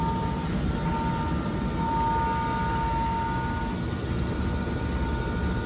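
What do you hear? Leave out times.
Helicopter running loud and steady as heard from the passenger cabin: a high whine of several steady tones over a dense low rotor rumble, the whine shifting slightly in pitch a few times, as the helicopter takes off.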